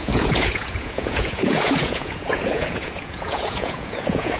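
Shallow river water sloshing and splashing around legs in waders as a person wades across a rocky riverbed, in irregular surges with each step.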